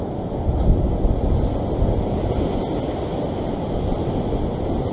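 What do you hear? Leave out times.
Ocean surf washing over a rock ledge.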